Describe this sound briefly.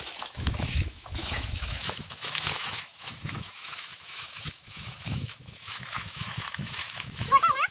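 Dry straw and stalks rustle and crackle as they are handled and pulled aside during a search.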